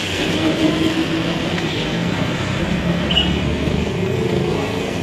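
Steady street traffic: a continuous rumble of passing motor vehicles. A high-pitched vehicle horn starts to sound right at the very end.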